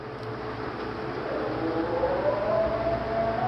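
A siren winding up: a tone that starts rising about a second in, climbs over about two seconds and then holds steady, growing louder.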